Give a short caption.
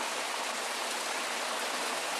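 Steady rain falling, an even hiss with a fine patter of drops that holds at the same strength throughout.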